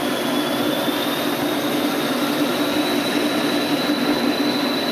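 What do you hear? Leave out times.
Model railway trains running on the layout: a steady whirr of small electric motors and wheels on the track, with a thin high whine that rises slightly and eases back.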